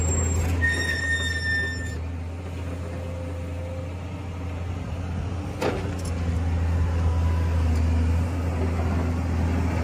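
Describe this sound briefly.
Engine sound of an RC construction machine running steadily as a low drone.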